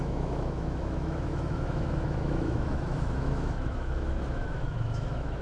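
Steady low rumble of a vehicle's engine and road noise on the move.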